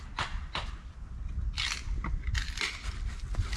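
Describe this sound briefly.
Hatchet chopping wood.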